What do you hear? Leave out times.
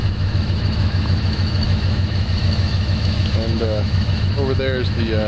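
Steady low engine drone and road noise of a vehicle being driven along a road.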